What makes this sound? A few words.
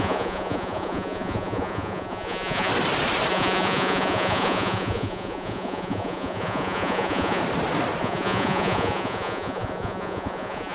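waves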